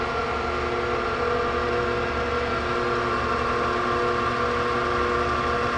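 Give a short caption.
Hardinge HLV-H toolroom lathe running under power at a steady spindle speed: a constant mechanical whine of several pitches from its motor and headstock drive, with a few faint ticks.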